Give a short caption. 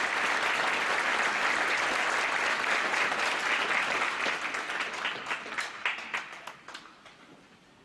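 Concert audience applauding, dense and steady.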